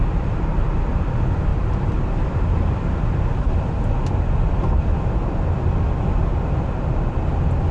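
Road and wind noise inside a Tesla Model Y's cabin at about 130 km/h, with slim Tesla roof bars fitted on the roof. It is a steady rushing noise, heaviest low down, with no engine note.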